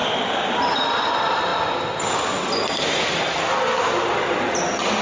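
Echoing sports-hall background between badminton rallies: faint voices, a few brief high squeaks of shoes on the court floor, and one sharp racket-on-shuttlecock hit about five seconds in.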